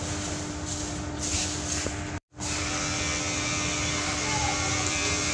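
Electric hair clippers running with a steady buzz, cutting out for a moment about two and a half seconds in.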